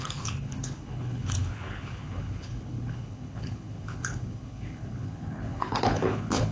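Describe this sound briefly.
Ice cubes being bitten and crunched between the teeth.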